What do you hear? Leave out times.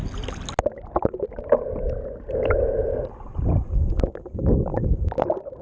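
Water sloshing and gurgling around a GoPro camera at the waterline, in irregular muffled surges as the camera dips in and out of the water.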